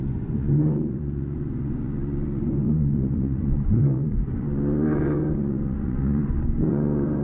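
Ford Mustang GT's 5.0 V8 heard through a C&L axle-back muffler-delete exhaust with an H-pipe, running loud under acceleration. The engine note rises and dips a few times.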